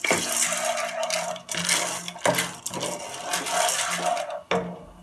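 Dry popcorn kernels stirred in hot oil in a nonstick frying pan with a wooden spoon: a steady scraping rattle of kernels against the pan, roasting before they start to pop. The stirring stops near the end.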